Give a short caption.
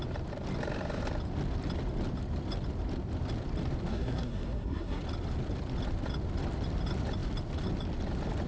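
Four-wheel drive vehicle driving along a rough sandy dirt track, heard from inside the cabin: a steady low engine and tyre rumble with frequent knocks and rattles as it goes over bumps.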